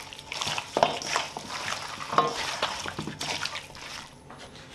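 Hand mixing raw chicken pieces with powder and spice paste in a stainless steel bowl: irregular wet squelches and sticky sounds, with scattered taps against the bowl, thinning out near the end.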